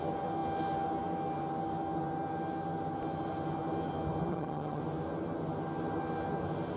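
Boeing 777 jet engines running steadily on final approach to land: a continuous rumble with a steady high-pitched whine on top.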